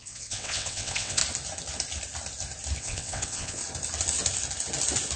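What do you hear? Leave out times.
Balloon whisk beating a thick fromage blanc and cream cheese mixture in a stainless-steel bowl: fast, rhythmic scraping and clinking of the wires against the metal.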